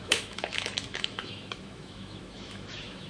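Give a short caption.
Close eating sounds: chewing a bite of a sandwich while the plastic wrapper around it crinkles in the hand.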